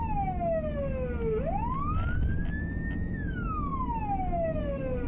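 Emergency vehicle siren in a slow wail: its pitch sweeps down over about two seconds, climbs back up, then falls again. A steady low rumble of engine or road noise runs underneath.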